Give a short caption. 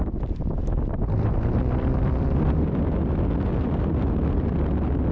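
Strong wind buffeting the microphone of a camera carried aloft on a kite line.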